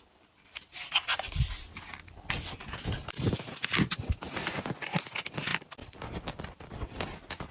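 Hands handling and pressing on a bent smartphone's metal frame and housing: light rubbing and scraping with scattered small clicks, and one sharper click about four seconds in.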